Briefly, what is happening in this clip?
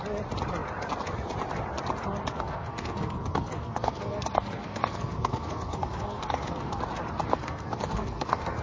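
Hoofbeats of a ridden horse moving over sand, heard from the saddle.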